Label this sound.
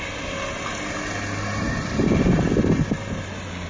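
car engine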